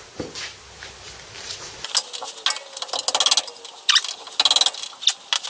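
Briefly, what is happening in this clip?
A spanner working the bolts loose on a VW T3's front radius rod mounting.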